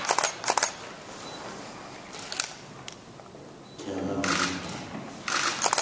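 Camera shutters clicking in scattered single clicks and short bursts, with a low voice murmuring briefly past the middle.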